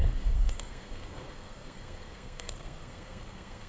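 A few faint computer mouse clicks, one a little under a second in and two close together near the middle.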